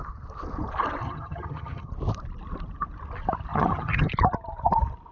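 Muffled sloshing and gurgling of shallow seawater heard through a submerged camera, with irregular knocks and clunks against the housing. The loudest knocks come a little past the middle.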